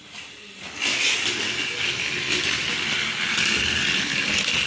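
Two battery-powered TrackMaster toy engines running side by side across a tile floor, their small electric motors and plastic gears making a steady whirring rattle that starts about a second in.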